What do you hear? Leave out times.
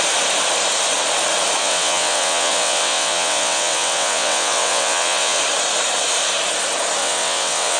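BR Standard Class 8 Pacific 71000 Duke of Gloucester blowing off steam in a loud, steady hiss.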